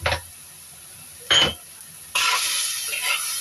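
Metal spatula knocking twice on a wok, then stirring bean sprouts and tomato in the hot wok with a steady sizzle from about halfway through.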